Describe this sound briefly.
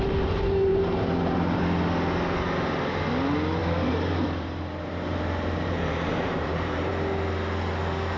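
Bobcat skid steer's diesel engine running steadily as it carries and handles a round bale of corn stalks for bedding.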